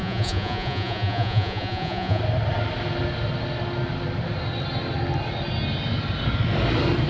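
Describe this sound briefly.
A motorcycle engine running steadily with a low rumble while riding, heard from the rider's camera.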